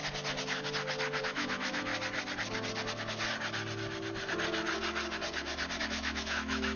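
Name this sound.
scrub brush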